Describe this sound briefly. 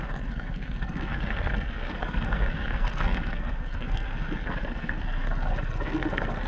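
Water rushing and gurgling past an underwater camera moving through the sea.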